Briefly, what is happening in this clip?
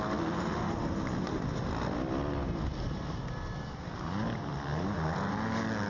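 A field of motocross bikes revving at the starting gate, many engines blipping together.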